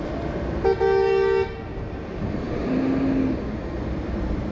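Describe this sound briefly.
City street traffic at an intersection, a steady rumble of vehicles.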